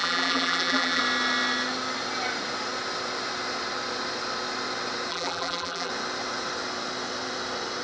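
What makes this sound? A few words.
CNC router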